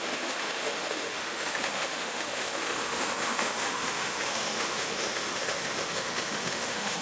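Model railway wagons loaded with real slate rolling past on the track, a steady rattling hiss of wheels on rail with faint clicks. It grows loudest about two and a half to three and a half seconds in as the wagons pass closest.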